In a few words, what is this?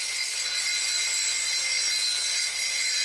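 angle grinder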